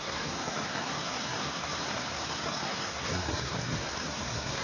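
International 966 tractor's engine idling steadily.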